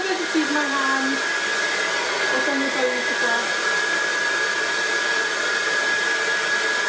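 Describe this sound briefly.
Handheld hair dryer running steadily on damp hair, a constant blowing rush with a steady high whine.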